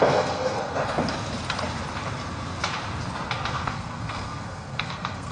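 Demolition noise from a brick building coming down: a steady rumble with scattered clattering knocks of brick rubble and debris, the loudest knock just after the start.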